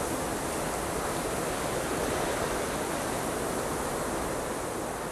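A steady rushing noise with no pitch or rhythm, like wind or distant surf, beginning to fade out near the end.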